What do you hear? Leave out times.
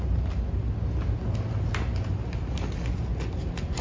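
Gift wrapping paper crinkling and rustling as it is handled and cut open with small scissors, with scattered sharp snips and crackles over a low steady hum.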